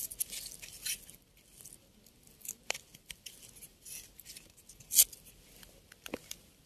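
Soft scraping and a few sharp clicks of fingers rubbing soil off a freshly picked wild mushroom's stem, close to the microphone, the loudest click about four and a half seconds in.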